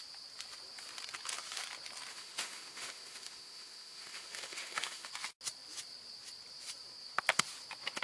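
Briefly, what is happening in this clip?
Steady high-pitched insect drone, with scattered sharp clicks and taps.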